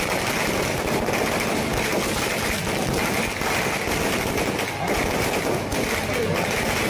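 Firecrackers and fireworks packed into burning Ravan effigies going off in a dense, continuous crackle of rapid bangs.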